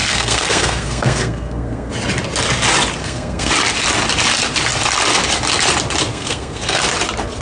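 Crumpled plastic snack-bag wrappers crinkling and rustling in irregular handfuls as they are rummaged through and pulled out of a cardboard box, with a short lull about one and a half seconds in.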